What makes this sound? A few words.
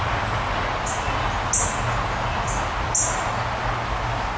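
animal chirps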